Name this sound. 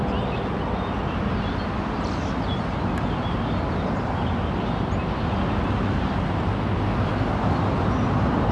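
ambient noise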